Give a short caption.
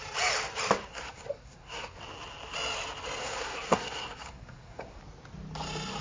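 Cordless electric screwdriver driving screws through a plastic float-switch bracket into a wooden board.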